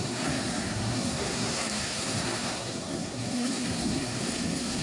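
Personal watercraft engine running hard to drive a flyboard, a steady engine note under the rushing spray of the water jets hitting the surface.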